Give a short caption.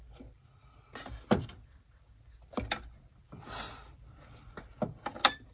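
Plastic air filter box of a Ford Focus being worked down into place in the engine bay by hand: irregular knocks, clicks and rubbing of hard plastic against plastic and the intake hose, with a few sharper knocks.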